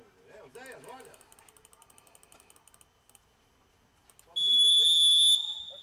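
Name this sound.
whistle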